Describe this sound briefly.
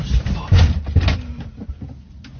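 A string of irregular sharp knocks and bangs over a low rumble.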